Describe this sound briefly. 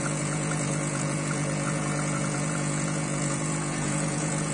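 ECM Puristika espresso machine's pump humming steadily as it pulls a shot of espresso into the glass.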